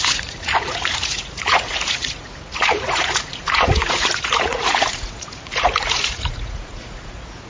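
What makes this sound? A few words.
water splashing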